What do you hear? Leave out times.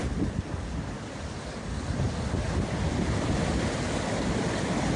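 Wind buffeting the microphone over the rush and slap of water along the hull of a J/33 sailboat under way in strong wind.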